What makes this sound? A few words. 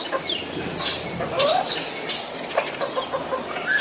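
chickens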